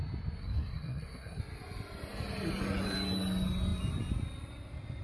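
Radio-controlled P-47 warbird model making a close pass overhead. The engine sound from its onboard speaker system and its propeller swell to a peak about three seconds in and then fade, with a slight drop in pitch as it goes by. Wind buffets the microphone.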